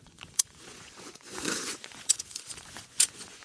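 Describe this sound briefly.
Rustling and crinkling of an MLD pyramid tent's fabric being handled while it is pitched, with footsteps and scattered sharp clicks.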